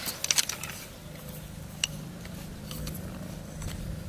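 Light clicks and taps of bamboo sticks knocking together as a bamboo trap trigger is set by hand: a quick cluster in the first second, then single clicks about two seconds in and at the end.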